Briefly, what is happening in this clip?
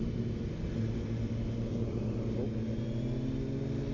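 Sport motorcycle engine running at fairly steady, moderate revs, its pitch drifting slowly up and back down.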